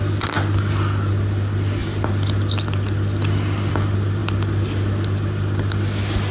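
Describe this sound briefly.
A few sharp clicks and taps of a small plastic connector saver and metal parts being handled and set down on a cutting mat.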